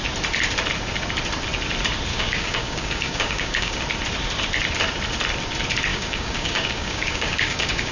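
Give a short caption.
Fast typing on a mechanical keyboard with Gateron optical switches: a rapid, uneven stream of key clicks with occasional louder strokes.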